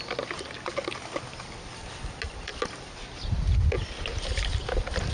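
Metal spoon stirring soapy water in a plastic basin: light sloshing with scattered clicks of the spoon against the basin. From about three seconds in, a low wind rumble on the microphone joins it.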